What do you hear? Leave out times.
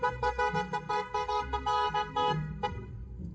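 Car horns honking in fast repeated toots, celebratory honking from cars in a slow drive-by parade.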